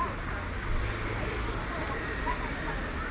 Xihuan Rd., Xihu Township - In front of the beverage store
In front of the beverage store, Traffic Sound, Zoom H4n+ Soundman OKM II, Best with Headphone( SoundMap20140104- 3b )
Changhua County, Taiwan, 4 January 2014, 20:18